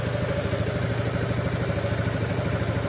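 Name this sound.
scooter engine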